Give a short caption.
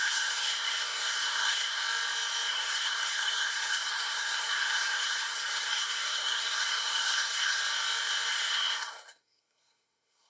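Electric-motor oil friction test rig running under a 1 kg lever load, its spinning ring rubbing metal-on-metal against a sample lubricated with 5W-30 engine oil: a steady high-pitched whine over a low mains hum.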